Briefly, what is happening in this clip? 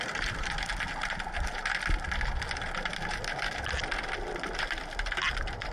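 Underwater noise picked up by a submerged camera in a strong current.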